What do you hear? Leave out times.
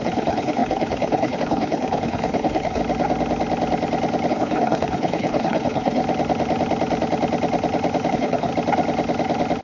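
Handmade model saddle steam engine running steadily: a rapid, even mechanical beat.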